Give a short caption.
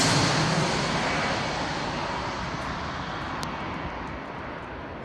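Twin-engine business jet on landing approach passing low overhead.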